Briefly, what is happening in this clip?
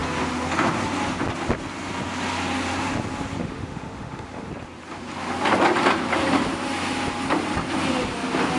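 Volvo crawler excavator's diesel engine running steadily as it works its bucket through loose muck, under gusty wind crackling on the microphone.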